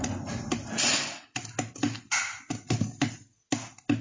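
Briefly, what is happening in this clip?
Domestic chicks pecking: quick runs of taps and knocks on a hard plastic floor, coming in bouts with brief pauses.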